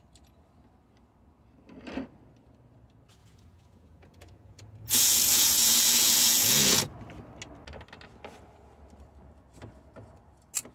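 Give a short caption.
Workshop tool and hardware sounds.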